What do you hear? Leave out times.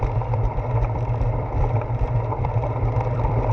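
Steady, loud rumble of wind and road vibration picked up by a handlebar-mounted GoPro Hero 4 in its housing as a bicycle rides along a wet concrete sidewalk, with faint ticks scattered through it.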